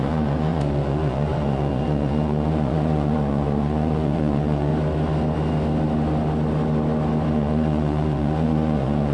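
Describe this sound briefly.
Airboat's 383 stroker small-block Chevy V8 and its propeller running steadily at cruising speed, a constant loud drone.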